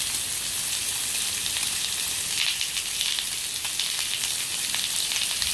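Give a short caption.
Pork belly slices sizzling on a hot stone-coated grill pan, a steady frying hiss full of small crackles and spits.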